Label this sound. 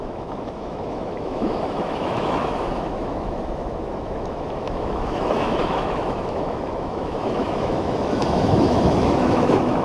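ocean waves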